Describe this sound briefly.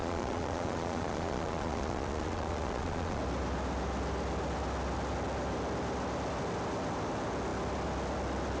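Loud, steady noise of a ship's engine-room machinery running, dense from deep rumble to hiss.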